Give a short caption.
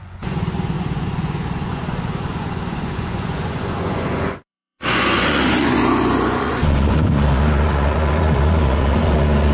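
Heavy dump trucks driving past on a road: a low engine drone with swells as each one passes.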